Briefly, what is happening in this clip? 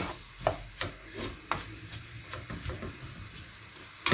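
Black plastic slotted spatula stirring sliced onions in oil in a nonstick pan, knocking and scraping against the pan in quick strokes.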